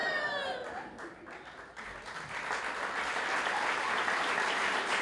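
Theatre audience applauding, the clapping swelling about two seconds in and then holding steady. At the start a long note sliding down in pitch fades out under it.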